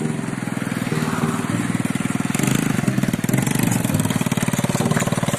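Custom mini bobber pocket bike's small engine running on a test ride as the bike approaches, getting louder about halfway through. The carburettor has just been set and the bike is running well.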